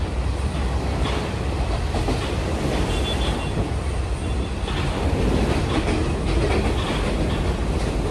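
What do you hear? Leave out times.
Passenger train running, heard from inside a carriage with its door open: a steady rumble with wheels clacking over the rail joints.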